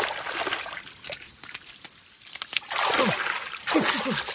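Muddy water splashing and sloshing as hands grope through shallow water in a rice field, in two bouts: one at the start and a louder one about three seconds in, which carries a few short falling sounds.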